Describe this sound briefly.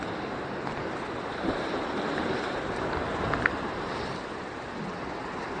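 Surf washing over shoreline rocks, with wind rumbling on the microphone, as a steady rushing noise.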